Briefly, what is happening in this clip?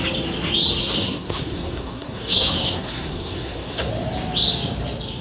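A bird chirping in short high calls.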